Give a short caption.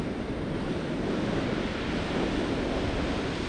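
Ocean surf breaking on a sandy beach as a steady rush, with wind buffeting the microphone in a low rumble.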